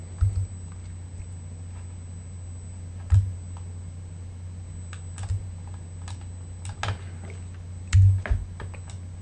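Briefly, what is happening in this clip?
Computer mouse and keyboard clicks: a dozen or so single clicks at irregular intervals over a steady low hum.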